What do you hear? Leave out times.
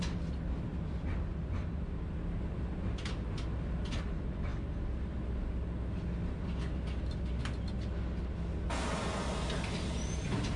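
Interior of an LVS-86K tram slowing to a halt: low running rumble with scattered wheel-on-rail clicks.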